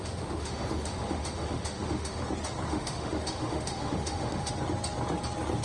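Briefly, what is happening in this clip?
Rolam GS1100 folder gluer running: steady machine clatter from its belts and rollers carrying cartons through.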